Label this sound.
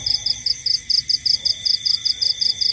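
toad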